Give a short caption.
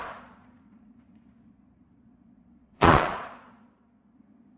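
A steady loud hum.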